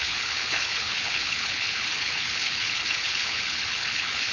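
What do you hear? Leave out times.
Slices of pork steak frying in their own rendered fat in a nonstick pan: a steady sizzle.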